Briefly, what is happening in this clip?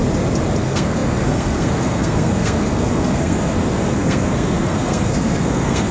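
Water pouring over a dam spillway and churning through the whitewater below.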